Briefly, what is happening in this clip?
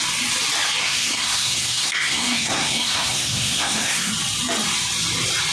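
Masala-coated chicken pieces sizzling steadily in hot oil in a pan as they are stirred with a spoon to mix in freshly added spice powder, with a few light clicks of the spoon against the pan.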